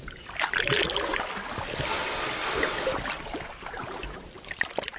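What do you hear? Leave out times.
Sea water splashing and sloshing around a GoPro camera at the surface, with scattered knocks.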